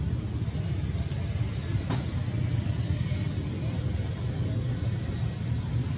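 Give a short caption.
A steady low rumble, with a few faint sharp clicks.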